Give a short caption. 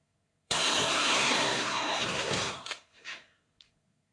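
Electric arc welding on steel plates.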